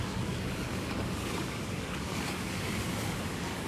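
Steady rumble of wind buffeting the microphone, mixed with water noise from a boat on open water.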